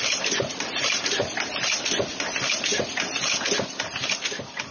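Heidelberg GTO 52 offset printing press running: a steady mechanical clatter with a hiss that repeats a little more than once a second, one beat per sheet cycle.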